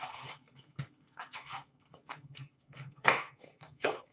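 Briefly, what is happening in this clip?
Foil hockey card pack wrappers (O-Pee-Chee Platinum) being torn open and crinkled in the hands, in short irregular rustles and rips.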